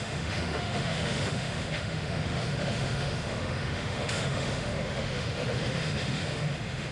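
Intermodal freight train of double-stack container cars rolling past: a steady rumble of steel wheels on rail, with a few sharp clicks about two and four seconds in.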